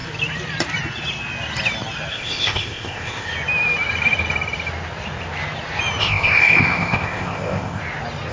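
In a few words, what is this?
bird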